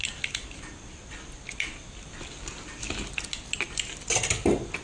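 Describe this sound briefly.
Small metallic clicks, clinks and scrapes as a Seiko 5 automatic watch's steel case and bracelet are handled and its caseback is worked open by hand.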